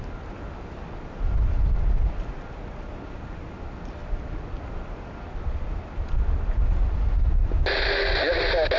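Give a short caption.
Wind buffeting the microphone in gusts over a faint steady whine.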